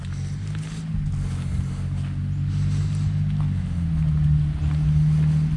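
A motor vehicle's engine hum, low and steady, growing gradually louder as it draws nearer.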